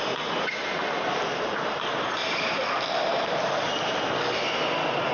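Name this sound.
table tennis ball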